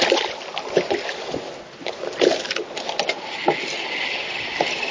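Water lapping and splashing at the side of a bass boat as a hooked bass is brought up and landed by hand, with scattered light knocks and clicks.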